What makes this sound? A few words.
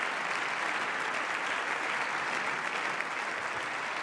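applause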